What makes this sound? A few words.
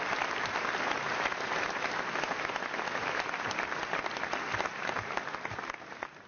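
applause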